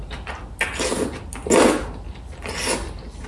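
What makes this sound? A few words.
slurping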